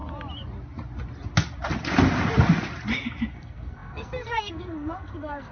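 A sharp thud, then about a second of loud splashing water, as a child lands in a plastic kiddie pool. A child's high, wavering voice follows.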